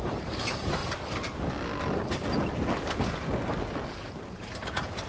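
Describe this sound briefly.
Wind buffeting the microphone over a steady rush of sea water, with a few sharp knocks scattered through it.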